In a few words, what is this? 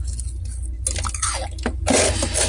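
frost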